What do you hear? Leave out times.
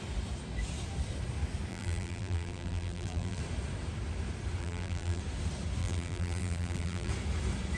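Coal hopper cars of a CSX freight train rolling past.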